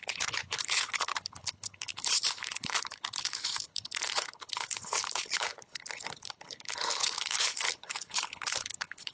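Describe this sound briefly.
Foil wrapper of a Yu-Gi-Oh booster pack being torn open and crinkled by hand: a run of irregular crinkles and tearing crackles.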